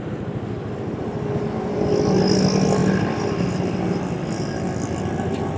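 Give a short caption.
City road traffic: a steady hum of passing motorcycles, motor rickshaws and vans.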